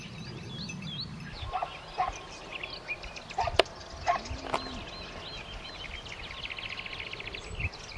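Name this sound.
bird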